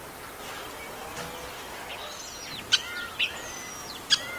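Birds chirping over a steady outdoor background: short falling whistles and a few sharp chips in the second half.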